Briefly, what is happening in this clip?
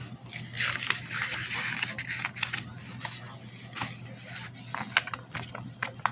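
Paper book pages being handled, turned and flipped back and forth: many quick, irregular paper slaps and flicks.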